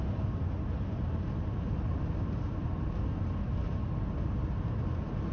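Steady road and engine noise heard inside the cab of a diesel camper van cruising on a highway, mostly a low rumble with no change.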